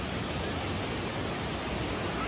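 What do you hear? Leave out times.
Ocean surf breaking and washing up the shore: a steady rush of noise.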